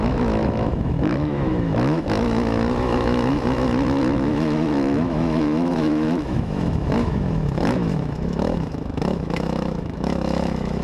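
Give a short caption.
Kawasaki KX450F's single-cylinder four-stroke engine, heard from on board, revving up and falling back over and over as the rider accelerates and rolls off along the motocross track, with scattered knocks and clatter from the bike on rough dirt.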